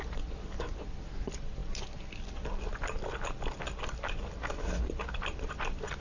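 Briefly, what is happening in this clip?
Close-miked eating of kimchi and rice.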